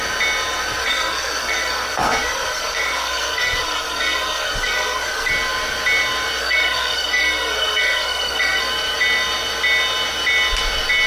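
Sound decoder of an HO scale Norfolk Southern GP40-2 model locomotive playing a running diesel engine and a bell ringing steadily, about one and a half strokes a second, as the model moves slowly. A single sharp click comes about two seconds in.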